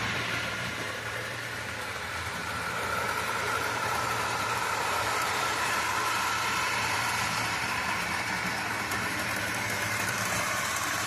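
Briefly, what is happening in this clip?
HO scale model train running along the layout's track.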